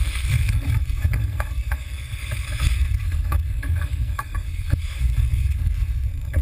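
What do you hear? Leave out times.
Smaragd keelboat under sail, with a heavy low rumble of wind and water that rises and falls, and scattered knocks from crew working in the cockpit.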